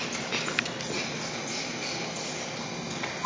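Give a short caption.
Small Lhasa Apso dog whimpering in short, high-pitched whines.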